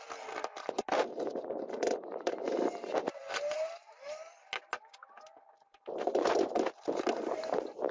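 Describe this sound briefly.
Computer parts being handled on a table, with clicks and knocks.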